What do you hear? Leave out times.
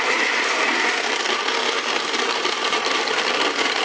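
3D-printed flywheel-powered walking robot running on its stored flywheel energy: the spinning flywheel and its 20-to-1 gear train whir steadily as they drive the legs.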